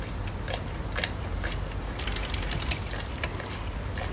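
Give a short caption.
Goat chewing mango: faint, wet clicks and smacks of its mouth working.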